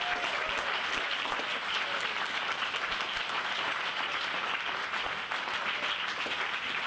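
Audience applauding, a dense, steady clapping that cuts off suddenly at the end.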